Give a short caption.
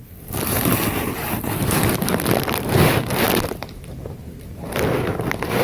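Plastic bags rustling and crinkling as the empties are handled, in three spells with a few sharp knocks mixed in.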